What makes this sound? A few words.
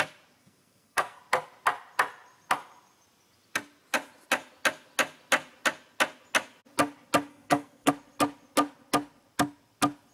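wood chopping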